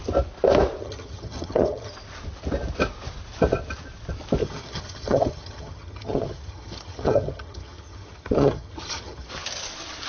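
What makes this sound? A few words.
building work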